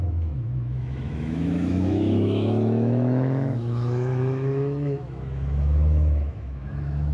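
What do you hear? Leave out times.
Cars accelerating away one after another, their engine notes rising and falling as each car revs up through the gears and pulls off.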